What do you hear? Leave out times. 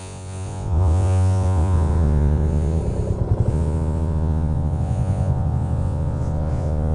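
Motorcycle engine running under way.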